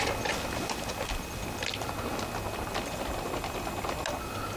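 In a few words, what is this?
footsteps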